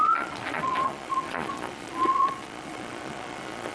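Clicks and knocks of studio gear and cables being handled at a mixing console, with four short, thin, high tones in the first two and a half seconds, the first rising slightly.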